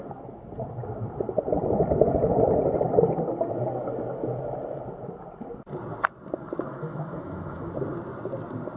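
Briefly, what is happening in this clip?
Scuba diver breathing through a regulator underwater.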